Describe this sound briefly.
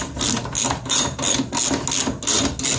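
Hand ratchet wrench turning a hardtop bolt.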